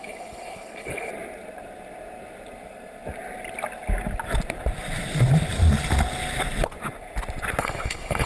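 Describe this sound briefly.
Underwater ambience recorded inside a GoPro's waterproof housing: a steady low hiss of the sea.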